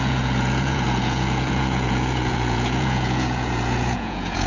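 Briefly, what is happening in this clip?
Swaraj 843 XM tractor's three-cylinder diesel engine running steadily under load as it climbs a sandy ramp.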